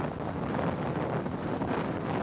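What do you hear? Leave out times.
Strong wind from a tornadic supercell buffeting a vehicle and blowing across the microphone: a loud, steady rush of wind noise that swells and eases slightly with the gusts.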